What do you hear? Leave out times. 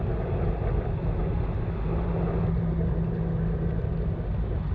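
Steady rush of wind on the microphone and road noise while riding a bicycle, heaviest in the low end.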